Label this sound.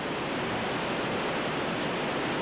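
geyser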